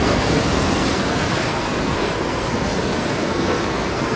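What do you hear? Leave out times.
Ocean surf breaking and washing up the beach, with wind blowing across the microphone: a steady rushing noise.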